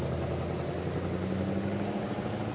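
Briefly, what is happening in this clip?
A delivery van's engine drones close by.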